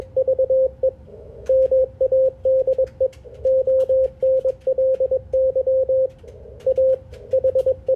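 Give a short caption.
Morse code (CW) on an Icom IC-746PRO HF transceiver tuned to 3.552 MHz in the 80-metre band: a single tone of about 550 Hz keyed in quick dits and dahs.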